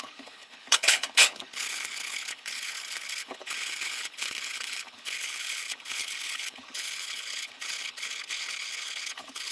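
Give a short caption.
Electric arc welding on a steel tube frame: a steady crackling sizzle of the arc, broken by short pauses as the arc stops and restarts.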